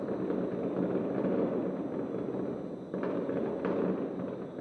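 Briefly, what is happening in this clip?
Fireworks barrage heard from about 1.3 km away.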